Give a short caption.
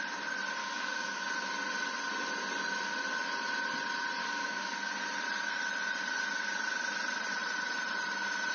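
Thread rolling machine for threaded rods running steadily: a constant machine hum with a high whine and a hissing noise.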